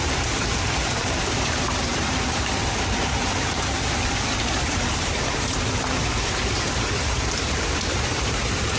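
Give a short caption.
Steady rain falling, an even hiss with drops now and then hitting as sharp ticks.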